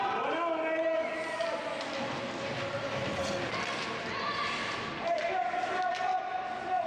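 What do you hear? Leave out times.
Spectators at an ice rink yelling and cheering during a youth hockey game, several long held shouts rising and falling. Scattered sharp knocks of sticks and puck on ice and boards come through between the shouts.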